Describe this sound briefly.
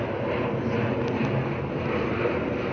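Steady murmur of a large crowd talking at once, many voices blending into an even hubbub.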